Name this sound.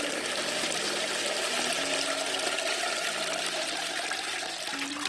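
pouring water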